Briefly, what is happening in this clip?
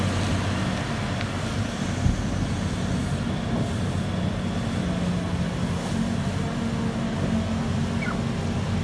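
Heavy diesel engines of a mining front shovel excavator and haul truck running steadily under load.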